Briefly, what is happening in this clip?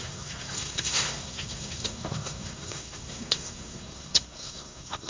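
Close-up eating sounds of a man eating a chicken drumstick and rice with his fingers: chewing, with several sharp wet lip smacks and sucking on his fingers.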